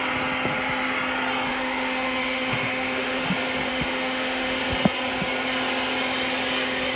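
Idle guitar amplifier and pedalboard giving off a steady electrical hum and hiss, with a few faint clicks and one sharper click about four and a half seconds in.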